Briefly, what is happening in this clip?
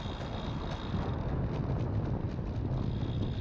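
Wind rushing over the microphone of a camera on a moving road bike, with the tyres humming on the paved path.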